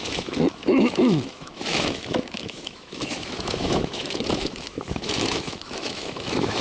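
Irregular rustling and crackling, with a short voice about a second in.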